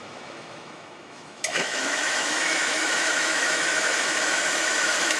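Countertop blender switched on about one and a half seconds in, running steadily as it blends pepper soup with cream just added, then winding down near the end.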